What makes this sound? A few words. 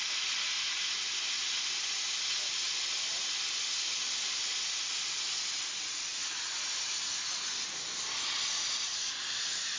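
steam locomotive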